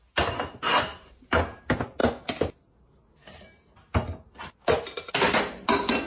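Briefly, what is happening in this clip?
Glass meal-prep container and its clip-lock lid being handled on a kitchen counter: a series of separate knocks, clinks and clicks of glass and plastic.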